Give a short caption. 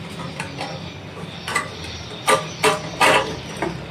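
Light metal clicks and taps as a cut light-steel (baja ringan) clamp strip is handled and fitted against the machine's metal body and motor mount.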